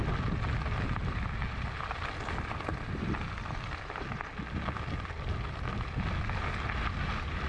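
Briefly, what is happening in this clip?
Fatbike riding over a rough gravel track, heard from a handlebar-mounted action camera: a steady rumble of wind on the microphone with the fat tyres crunching over loose stones and the bike rattling.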